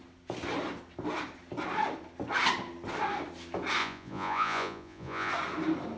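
Plastic squeegee scraped back and forth over epoxy on fibreglass cloth inside a cedar-strip canoe hull, working the resin into the weave. About a dozen short scraping strokes, roughly two a second, starting about half a second in.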